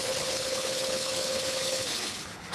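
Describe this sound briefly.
Automatic chain link fence machine running through its weaving cycle.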